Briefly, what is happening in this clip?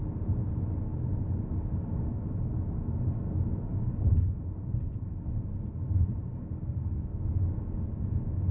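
Cabin noise of a Renault Laguna III cruising at motorway speed: a steady low rumble of tyres, wind and engine.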